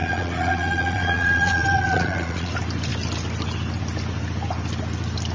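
A rooster crows once, one long call lasting about two and a half seconds, over the splashing of catfish crowded in a harvest net.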